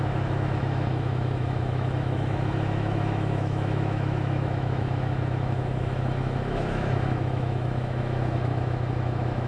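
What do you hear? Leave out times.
Honda Rebel 500's parallel-twin engine running at a steady cruising speed, a steady low drone.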